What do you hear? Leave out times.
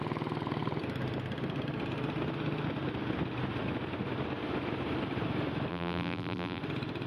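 Royal Enfield single-cylinder motorcycle engines running steadily while riding. The sound changes abruptly a few times.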